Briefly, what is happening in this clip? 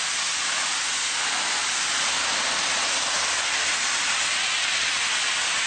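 Pressure-washer wand with a green 25-degree nozzle blasting a steady jet of water onto muddy concrete, a continuous hiss of spray striking the surface as the mud is stripped off.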